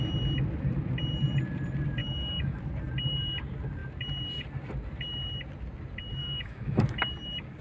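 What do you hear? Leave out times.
Car interior while driving: steady engine and road rumble.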